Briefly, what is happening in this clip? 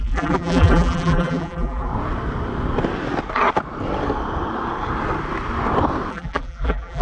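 Skateboard wheels rolling over a concrete bowl.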